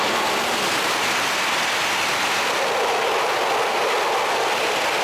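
E5 series Shinkansen passing through the station at high speed without stopping: a loud, steady rush of air and wheel-on-rail noise.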